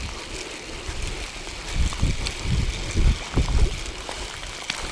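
River water running over a shallow riffle, a steady rushing hiss, with a few low rumbles about two to four seconds in.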